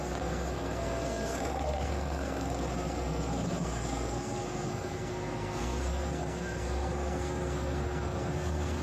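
Diesel engine of a heavy road-construction machine running steadily, its low hum swelling and dipping every few seconds as it works. Near the end a passing van's engine and tyres come in.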